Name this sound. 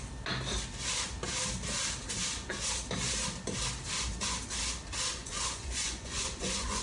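stirring spoon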